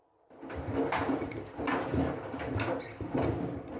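Front-loading washing machine drum starting to turn about half a second in, tumbling a wet load through shallow wash water with sloshing. Several sharp knocks come through it, from the cloth bag of clothespins striking the drum.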